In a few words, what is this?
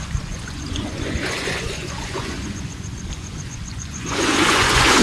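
ocean waves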